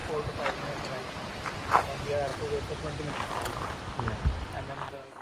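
Indistinct voices of people talking, with wind rumbling on the microphone and a few light knocks. The sound cuts off abruptly just before the end.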